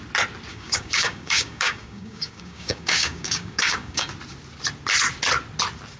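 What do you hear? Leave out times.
Deck of oracle cards being hand-shuffled.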